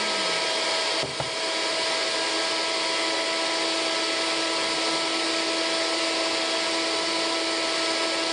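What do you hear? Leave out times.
NutriBullet personal blender running steadily, its motor holding one fixed pitch as it grinds a blueberry-banana smoothie of partly frozen, not fully thawed bananas.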